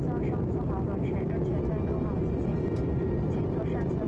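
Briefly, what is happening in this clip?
Steady, loud in-flight cabin noise of a light aircraft, engine and airflow together.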